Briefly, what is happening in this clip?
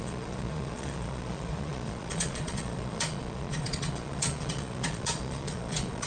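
Irregular metal clicks and clinks of a wrench, nuts and washers on a caster's mounting bolts and the steel tray of a tool cart, as the caster is refitted with lock washers.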